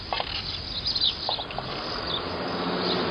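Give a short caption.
Small birds chirping in short high calls.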